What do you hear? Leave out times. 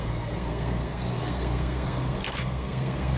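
Regio Shark class 844 diesel railcar approaching slowly, its engines running with a low steady drone.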